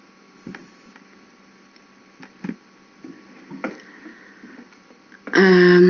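A few faint computer-mouse clicks over quiet room tone, then near the end a loud, steady low-pitched tone lasting under a second.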